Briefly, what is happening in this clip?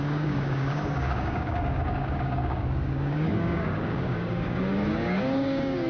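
2021 Polaris Indy XC 850 snowmobile's two-stroke twin engine running under way. The engine note holds steady.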